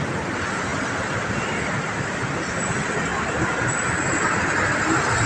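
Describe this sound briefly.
Steady traffic noise from a busy road: the engines and tyres of passing vehicles blending into one even rush.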